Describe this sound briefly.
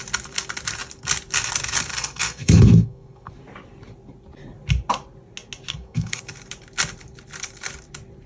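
3x3 speed cube being turned fast, a dense run of plastic clicking.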